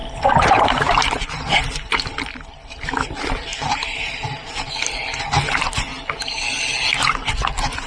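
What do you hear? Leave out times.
Sea water sloshing and splashing around a diver's camera at the surface during a surface swim.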